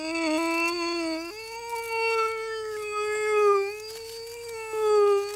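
A puppeteer's voice holding a long wordless note with a slight waver, stepping up in pitch about one and a half seconds in.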